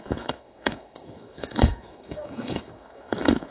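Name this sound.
twigs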